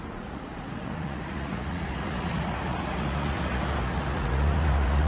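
City street traffic: a motor vehicle's engine grows louder as it passes close, loudest near the end, over a steady traffic hum.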